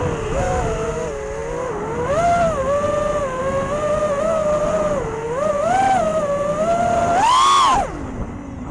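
Racing quadcopter's four 2306 2750kv brushless motors and 5040 props whining, heard from the camera on the quad, with the pitch rising and falling as the throttle changes. About seven and a half seconds in, a hard throttle punch sends the whine up to its loudest, then it drops away sharply as the throttle is cut.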